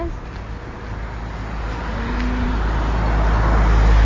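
Traffic on the adjacent road: a motor vehicle approaching, its engine rumble and tyre noise growing steadily louder over the last three seconds.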